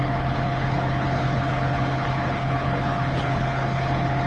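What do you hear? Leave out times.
Truck-mounted borewell drilling rig running steadily while drilling: a constant diesel engine drone with a steady high whine over it.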